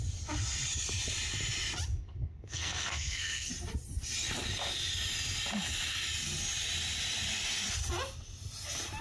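Air hissing out of the neck of an inflated balloon as it is let down. The hiss breaks off briefly about two seconds in, resumes, and stops about eight seconds in as the balloon empties.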